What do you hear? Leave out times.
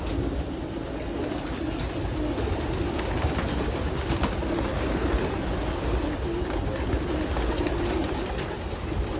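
A loft full of racing pigeons cooing together in a continuous murmur, with short wing flaps and clatter now and then as birds take off and land.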